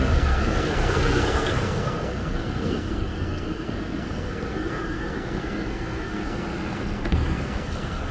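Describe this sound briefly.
Town street traffic: cars and motorcycles running past.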